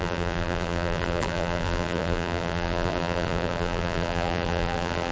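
Steady background noise of an indoor ice rink, an even hum and hiss with no distinct events, with a faint click about one and a half seconds in.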